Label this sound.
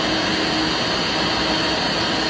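jet engine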